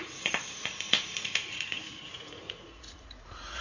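A sharp click, then a string of lighter clicks and knocks from a vape mod and camera being handled. Near the end comes a soft, rising breath as vapor is exhaled.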